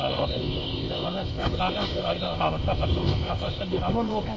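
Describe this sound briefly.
Several men talking over one another, with a steady low rumble underneath.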